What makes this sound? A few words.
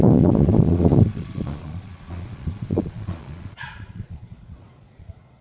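wind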